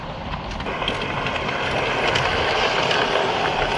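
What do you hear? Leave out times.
G-scale LGB model train running on an outdoor track, its wheels and electric motor growing louder as it comes closer, with a few short clicks.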